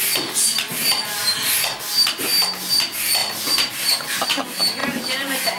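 Manual air pump inflating an air mattress, worked in quick, even strokes of about three a second, each stroke with a short rasping squeak.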